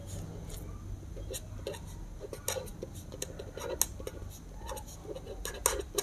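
Pen writing on paper: faint, irregular scratches and light taps of the pen strokes.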